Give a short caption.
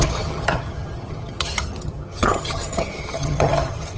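A zip on a fabric case being pulled open, with rustling of the bag and small clicks of plastic parts being handled.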